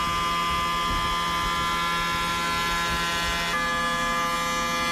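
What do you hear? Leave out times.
Table-mounted router spinning a bearing-guided bit and cutting hardwood: a steady, loud motor whine with cutting noise.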